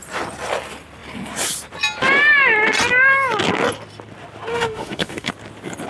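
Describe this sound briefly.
Knocks and crunches of a digging bar and hands breaking up hard, stony red soil to unearth buried palmyra sprouts.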